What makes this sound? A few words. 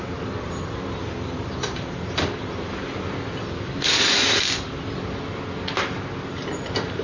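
cordless ratchet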